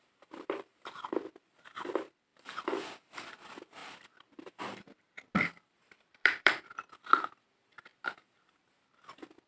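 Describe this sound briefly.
Close-miked biting, crunching and chewing of white pieces of wet chalk-like material that were soaked in water. The crisp crunches come in irregular clusters of bites, with short pauses between mouthfuls.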